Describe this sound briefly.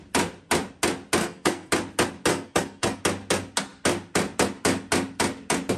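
Body hammer tapping out a dent in an old steel car fender.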